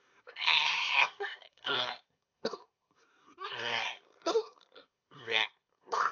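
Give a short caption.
A boy gagging and retching over and over, with coughing: about ten heaves, some short and some drawn out. It is his reaction to the taste of a green olive in his mouth.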